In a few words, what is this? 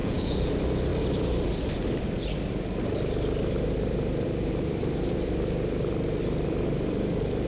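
go-kart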